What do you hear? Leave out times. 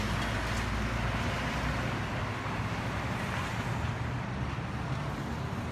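Street traffic: cars and buses passing one after another, each swelling and fading, over a low steady engine hum.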